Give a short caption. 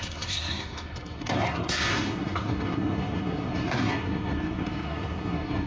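Electric rebar bending machine's motor and gearbox running steadily as its turntable bends a bundle of steel bars into stirrups, with several sharp metal clanks of the rebar against the machine.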